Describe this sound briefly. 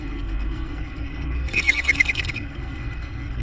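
Tawny owl chicks giving short, high, hissing begging calls.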